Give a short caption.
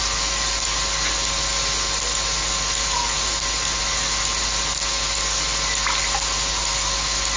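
Steady high-pitched hiss of a night insect chorus in the bush, with frequent short, sharp ticks throughout.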